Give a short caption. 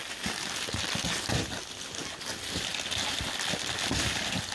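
Suit fabric and its packaging being handled: crinkling and rustling with a few irregular knocks.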